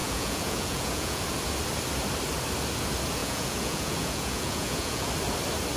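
Shifen Waterfall: a wide curtain of water falling into its pool, heard as a steady, even rush of water.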